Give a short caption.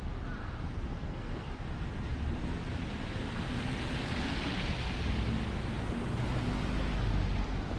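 Wet city street: steady hiss and low traffic rumble, with a vehicle passing on the wet road.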